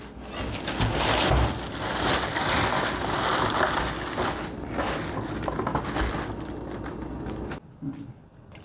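Crunching and crackling of food being bitten and chewed, a dense run of small cracks that cuts off suddenly near the end.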